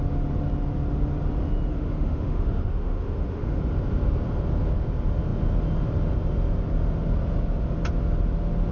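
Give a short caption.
Subaru XV's 2.0-litre four-cylinder boxer engine under full throttle at high speed, heard inside the cabin over steady wind and tyre noise. Its note rises slowly.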